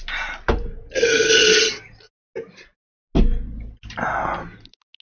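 A person's loud burp, about a second long, followed by a sharp thump and another shorter rough vocal noise.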